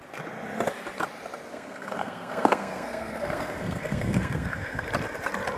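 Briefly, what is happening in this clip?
Skateboard wheels rolling on a concrete bowl, with several sharp clacks of the board striking the concrete.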